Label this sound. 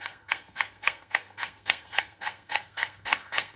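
knife chopping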